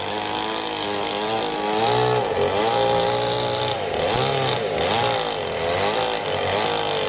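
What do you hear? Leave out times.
Two-stroke chainsaw running and cutting through firewood logs, its engine pitch rising and falling as the chain bites and frees.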